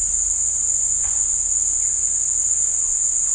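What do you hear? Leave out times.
Loud, steady, high-pitched insect drone from the surrounding vegetation, unbroken, with a faint low rumble beneath it.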